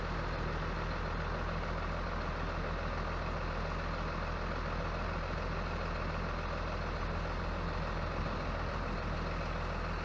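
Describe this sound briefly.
Cummins ISB 5.9-litre inline-six turbo diesel of a Ford F800 truck running steadily at idle.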